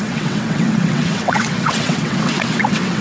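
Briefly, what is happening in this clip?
Shallow seawater sloshing and lapping.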